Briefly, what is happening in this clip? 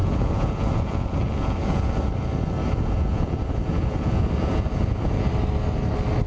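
1988 Yamaha RD135Z two-stroke twin running at steady cruising speed while the motorcycle is ridden, with wind rush on the rider's camera microphone.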